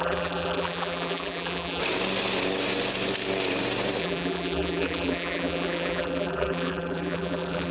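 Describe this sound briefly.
Troy-Bilt TB360 walk-behind lawn mower engine running steadily under load as it mulches and bags thick dry leaves, its pitch wavering slightly.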